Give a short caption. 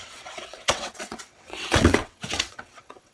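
Rustling and clicking of packaged items being rummaged and lifted out of a cardboard box.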